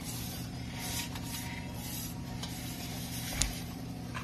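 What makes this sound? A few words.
hum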